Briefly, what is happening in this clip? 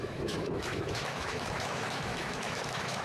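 A small crowd applauding.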